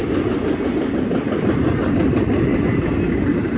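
Norfolk Southern freight train's cars rolling past, a steady rumble of steel wheels on rail with faint repeated clicks over the rail joints.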